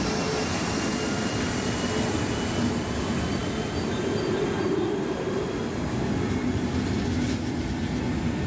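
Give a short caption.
DB class E 40 electric locomotive pulling a train out of a station, with a whine that climbs slowly in pitch as it gathers speed over a steady hum and the rumble of the passing coaches' wheels.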